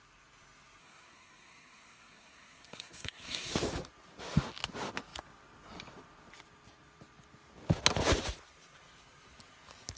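Handling noise as the plastic casing of a disposable vape is pulled off: two bursts of rustling and scraping with sharp plastic clicks, about three to five seconds in and again around eight seconds in, the loudest a single sharp click near the fifth second.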